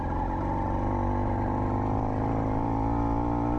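BT100 two-stroke motorized-bicycle engine running steadily under load as the bike rides along, its pitch edging up slightly in the second half.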